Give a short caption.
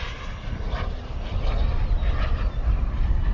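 Turbine engine of a radio-controlled Yak-130 model jet making passes overhead.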